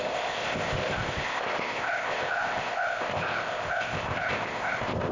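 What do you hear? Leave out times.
JR West KiHa 120 two-car diesel railcar approaching and passing.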